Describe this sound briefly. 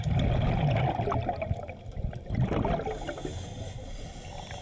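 Underwater breathing through a scuba regulator.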